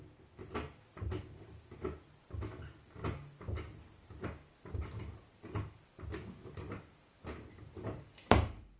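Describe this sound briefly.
Car jack worked by hand against a sneaker. First comes quiet, irregular clicking and rattling.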